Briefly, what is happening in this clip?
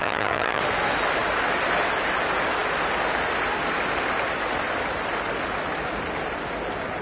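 Stadium crowd noise.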